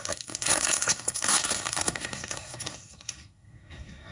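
Foil wrapper of a Topps baseball card pack being torn open and crinkled by hand, a dense crackling that dies away about two and a half seconds in.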